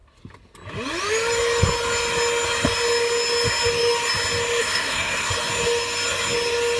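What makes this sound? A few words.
vacuum cleaner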